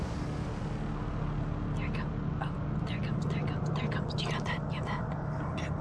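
Hushed whispering, starting about one and a half seconds in, over a low steady rumble.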